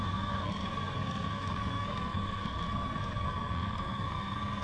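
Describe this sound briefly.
Honda ST1300's V4 engine running steadily on the move.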